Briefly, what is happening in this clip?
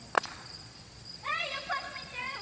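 Insects chirring steadily in a high pitch.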